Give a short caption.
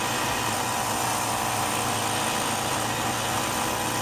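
Single-cylinder two-stroke engine of a 1967 Ski-Doo Olympique snowmobile running at a steady cruising speed under way, with an even buzz.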